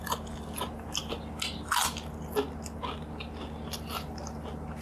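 Potato chips crunching as they are bitten and chewed: a string of irregular crisp crunches, the loudest about two seconds in.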